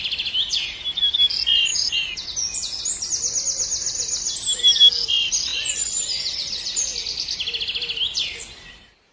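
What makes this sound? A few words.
songbird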